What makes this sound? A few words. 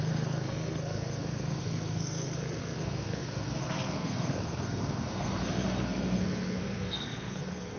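vehicle engine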